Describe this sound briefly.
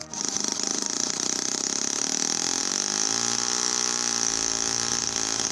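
Miniature 3.5 cc four-stroke gasoline stationary engine running steadily with a high-pitched buzz.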